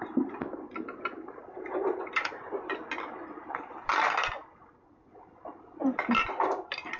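Hard plastic toys clicking and clattering against each other in scattered knocks, with a louder rattle of several together about halfway through.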